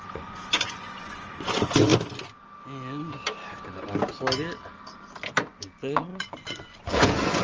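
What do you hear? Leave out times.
Scattered thunks and knocks as a service compartment door on a pressure-washing trailer is opened and the hose fittings inside are handled.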